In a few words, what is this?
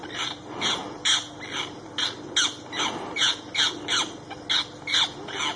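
bird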